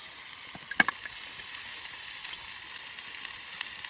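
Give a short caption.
Diced onions sizzling as they fry in a pan over a small wood-burning camp stove, with scattered clicks and taps of a spoon stirring them.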